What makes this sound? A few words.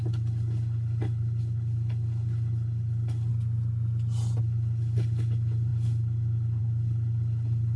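clothes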